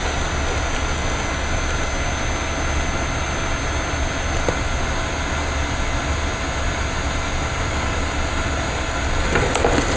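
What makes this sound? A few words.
cardboard box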